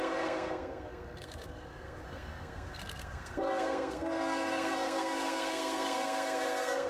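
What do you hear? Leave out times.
Lead locomotive's Nathan K5HL five-chime air horn sounding for a grade crossing.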